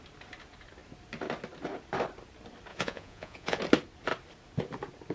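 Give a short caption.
Plastic VHS clamshell cases being handled.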